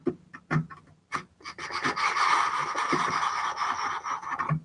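Plastic speedcube being turned by hand. First a few separate clicks of single turns, then about three seconds of fast continuous turning, a steady plastic rasp that stops shortly before the end.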